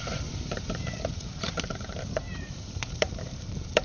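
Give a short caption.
Butter sizzling as it melts in a metal frying pan over a wood fire, with a metal spoon stirring, clicking and scraping against the pan.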